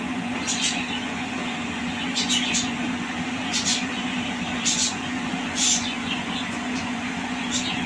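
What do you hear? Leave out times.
Gulab jamun dough balls deep-frying in hot oil in a kadhai: steady sizzling over a constant low hum.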